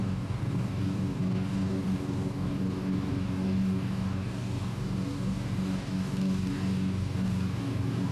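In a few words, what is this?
lawn mower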